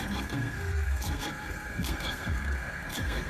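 Kitchen knife chopping fresh herbs on a wooden cutting board: four faint knocks of the blade on the wood, about one a second.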